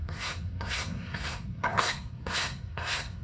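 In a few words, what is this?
wood rasp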